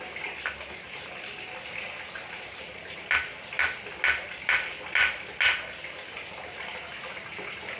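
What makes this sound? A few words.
ticking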